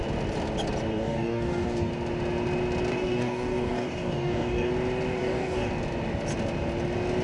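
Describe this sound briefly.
Can-Am side-by-side's engine running under load on a dirt trail.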